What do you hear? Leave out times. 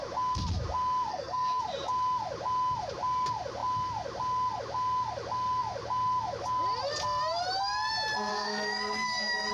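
Fire engine sirens.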